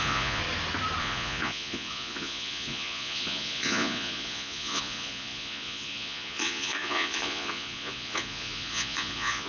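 Metal cookware being handled on a stove: a steady hiss that stops with a click after a second and a half, a loud clank as a steel kadai is set down about four seconds in, then a run of lighter metal clinks and knocks near the end.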